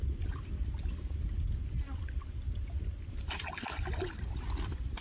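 Wind buffeting the microphone, then about three and a half seconds in a hooked fish starts splashing and thrashing at the surface as it is pulled in on the line. The splashing comes in irregular bursts and surges again near the end.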